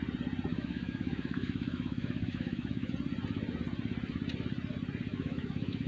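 A small engine running steadily at idle, with a fast, even beat.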